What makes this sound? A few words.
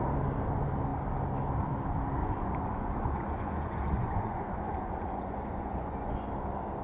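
engine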